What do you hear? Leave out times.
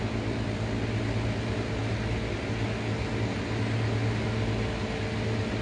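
A steady machine hum, a low drone with a hiss over it, running without change.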